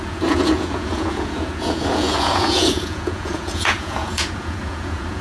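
Scraping and rustling from a cat playing with a Mousr robotic toy mouse: a short scrape, a second or so of scraping, then two sharp clicks about half a second apart.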